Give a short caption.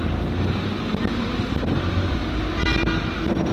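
Busy city street ambience: car traffic running by, passers-by talking, and wind buffeting the microphone.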